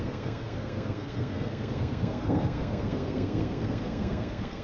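Steady rain falling, with a low continuous rumble underneath and one brief louder spot about halfway through.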